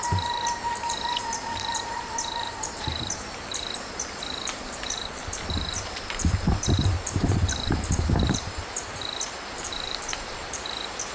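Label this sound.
insect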